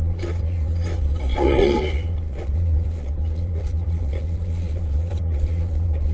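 Semi truck's diesel engine idling, a steady low rumble heard from inside the cab. A brief mouth sound about one and a half seconds in.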